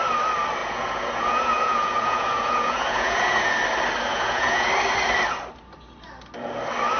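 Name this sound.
stand mixer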